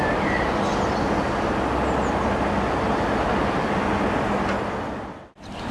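Airbus H145 twin-turbine helicopter running on the ground: a steady, loud rush of turbine and rotor noise with a low hum. The sound fades out and straight back in about five seconds in.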